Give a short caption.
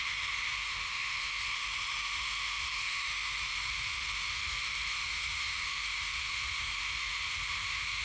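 Steady, unbroken insect chorus from the surrounding woodland, an even high-pitched buzz, with a low steady rumble underneath.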